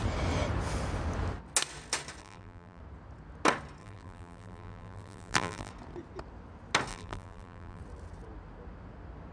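Rubidium metal reacting with water: a handful of sharp pops and cracks, irregularly spaced over several seconds. A loud rushing noise comes before them and cuts off abruptly about one and a half seconds in.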